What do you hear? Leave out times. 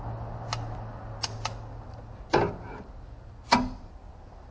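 Metal hand tools clicking and clinking against engine parts: about eight separate sharp clicks.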